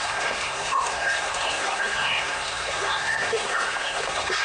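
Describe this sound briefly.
Water trickling steadily, with scattered short bird chirps at several pitches over it.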